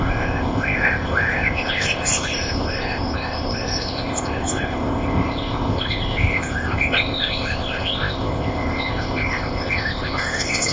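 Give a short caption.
A chorus of several wetland birds chirping and calling, with a busy run of short calls and several bursts of very high, rapid trills. A faint, steady low hum sits underneath.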